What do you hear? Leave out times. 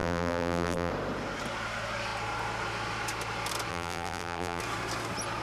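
Semi truck's diesel engine idling steadily.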